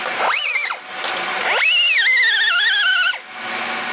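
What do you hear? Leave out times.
Air-powered right-angle die grinder with a Roloc Scotch-Brite disc, run in about a dozen short bursts with brief stops between. Its high whine sags and recovers in pitch as it is pressed against the screwdriver's metal ferrule to buff off the last of the epoxy.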